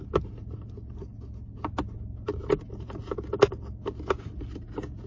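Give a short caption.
Irregular plastic clicks, taps and short scrapes with some rustling, from a cabin air filter and its cover being handled and refitted behind a car's glovebox, over a steady low hum.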